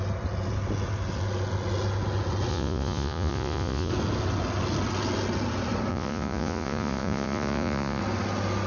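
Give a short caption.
Large John Deere farm tractor's diesel engine running steadily under load as it pulls a zone builder through the field.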